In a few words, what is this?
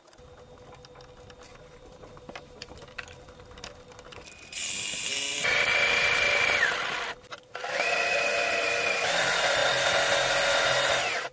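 sewing machine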